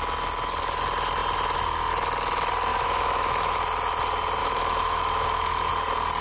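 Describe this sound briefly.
Handheld percussive massage gun running steadily, with its high motor whine and the fast hammering of its head, pressed against a cat's body.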